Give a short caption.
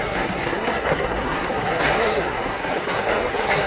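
R32 subway car running at speed through a tunnel: a steady rumble of steel wheels on rail, with irregularly spaced sharp clicks as the wheels cross rail joints.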